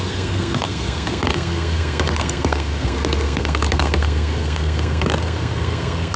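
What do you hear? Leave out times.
Rain falling, with many sharp, irregular drops hitting close to the microphone over a steady patter and a low rumble underneath.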